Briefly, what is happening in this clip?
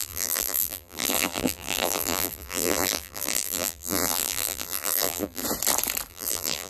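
Regina slime's Apple Tea clear crunch slime being squeezed and stretched by hand: a rapid, irregular run of crunching and crackling bursts as the crunchy clear base and trapped air give way.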